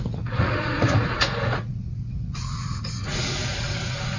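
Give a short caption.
Marantz LaserDisc player's motorized tray drawing the disc in and shutting with clicks and clunks.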